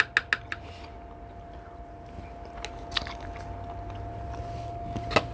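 Eating sounds close to the microphone: soft bites and chewing of sweet and sour shrimp. In the first second there is a quick run of light clicks, about eight a second, and one sharp click comes near the end, over a faint steady hum.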